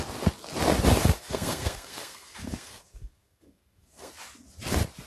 Sound effects > Objects / House appliances
sheets sound
Moving with sheets fabric.
fabric, cloth, pillow